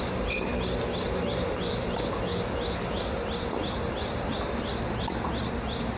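Tennis rally: racket strikes on a tennis ball, a sharp crack about two seconds in, a fainter one just under four seconds, and the loudest about five seconds in. Under them runs a rapid, steady high chirping, about five or six chirps a second.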